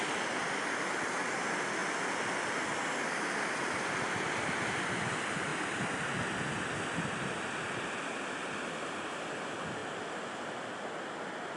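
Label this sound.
spillway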